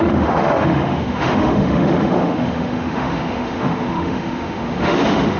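Cat hydraulic excavator's diesel engine running steadily, with irregular clanks and scrapes of stone against the bucket as it works; the loudest scrape comes near the end.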